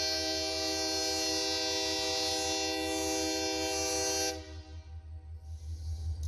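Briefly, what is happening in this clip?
Union Pacific diesel locomotive's air horn sounding two long blasts for a grade crossing.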